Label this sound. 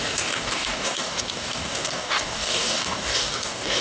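clicks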